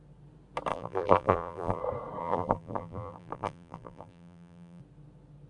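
A quick burst of sharp clicks, taps and scuffling, starting about a second in and dying away after about three seconds.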